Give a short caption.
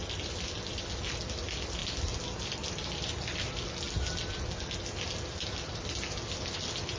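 Steady rain falling.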